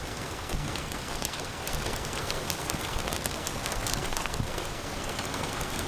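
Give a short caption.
Steady rain falling on an umbrella held overhead, with many close, separate drops ticking on the canopy over a dense hiss of rain on the forest around.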